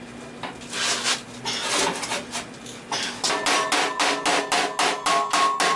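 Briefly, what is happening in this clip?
Hammer blows on sheet steel clamped along a table edge, folding it over, with the metal ringing.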